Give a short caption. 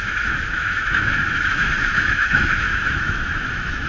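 Car driving on a snow-covered road, heard from a camera mounted outside on the bonnet: a steady rush of wind and hiss over the low rumble of the engine and tyres.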